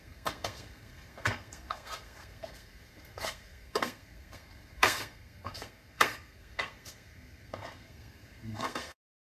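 A steel ladle scraping and knocking against a stainless steel kadai as thick tomato puree is stirred and fried, in irregular clinks and scrapes. It cuts off suddenly about nine seconds in.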